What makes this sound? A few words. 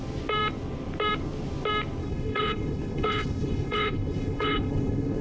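telephone tone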